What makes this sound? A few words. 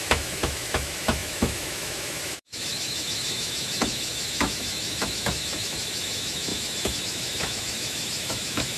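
tool strikes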